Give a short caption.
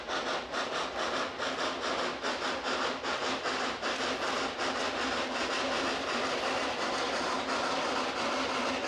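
Two narrow-gauge steam locomotives, Las49-3343 and Ryś TKb27-2002, double-heading a freight train, working hard with a fast, even beat of exhaust chuffs over a steady hiss. The chuffing grows louder throughout as the train approaches.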